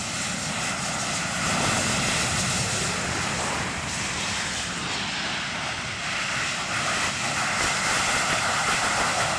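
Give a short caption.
AV-8B Harrier II's Rolls-Royce Pegasus turbofan.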